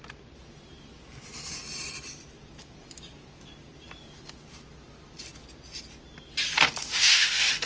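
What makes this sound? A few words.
utility knife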